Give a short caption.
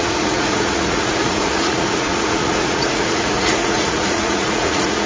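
Chicken pieces in miso marinade frying in a stainless steel pan: a steady sizzle over a constant hum.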